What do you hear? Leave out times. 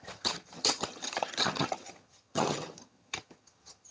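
Pokémon card collection box being opened and its clear plastic blister tray crinkled and handled.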